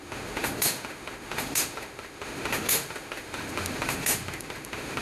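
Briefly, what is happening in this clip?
Homemade miniature hit-and-miss engine running a can crusher.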